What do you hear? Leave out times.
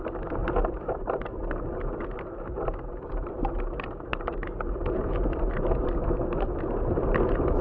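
Wind rushing over a camera riding on a flying box kite, with the kite's sail and frame fluttering and rattling in many small, irregular ticks.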